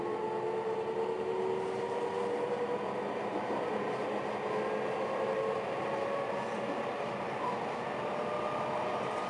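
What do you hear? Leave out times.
Running sound inside a JR West 223 series 1000-subseries electric motor car: steady wheel and rail noise under the traction motors' whine, which rises slowly in pitch as the train gathers speed.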